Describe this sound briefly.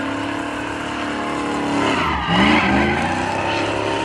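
A vehicle drifting in circles on pavement: the engine is revved hard, its pitch dropping and climbing again several times, over a continuous screech of sliding tires.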